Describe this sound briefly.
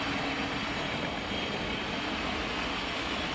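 Train running past on the tracks: a steady rumble of wheels on rail with a faint whine.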